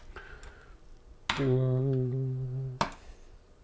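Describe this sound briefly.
Scattered sharp clicks of a computer mouse and keyboard.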